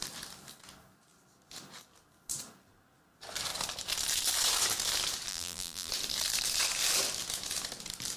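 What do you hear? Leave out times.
A foil Panini Prizm trading-card pack being handled with a few short rustles.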